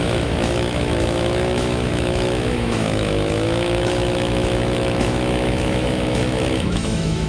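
Onboard sound of a speedway motorcycle's single-cylinder 500cc engine at speed on the shale track. The engine pitch dips about two and a half seconds in as the throttle eases, then climbs again as the rider gets back on the power.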